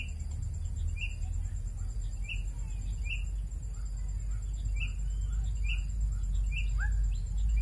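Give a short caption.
Bird calls.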